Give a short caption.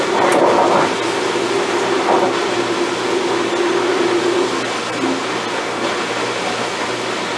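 Scattered knocks and clicks of a reptile tank and its fittings being handled and opened.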